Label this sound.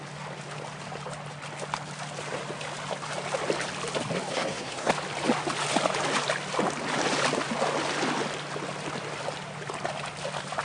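water splashing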